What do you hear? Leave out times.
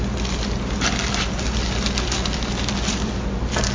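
Thin disposable plastic gloves crinkling as hands squeeze and roll sticky rice into small balls, soft and irregular, over a faint steady low hum.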